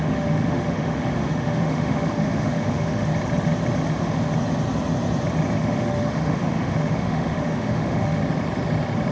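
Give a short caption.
Steady background hum and noise with a few faint constant tones, unchanging throughout.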